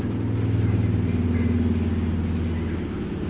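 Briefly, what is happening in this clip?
LG top-load fully automatic washing machine on its spin cycle: a steady low hum and rumble from the motor and spinning drum. The machine is vibrating a little, which is put down to the light load of clothes in the drum.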